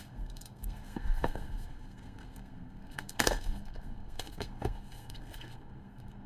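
A cardboard trading-card box being handled, and a utility knife slitting the tape seal on the end of the box: light scrapes and taps, with one sharp click about three seconds in and a run of small clicks after it.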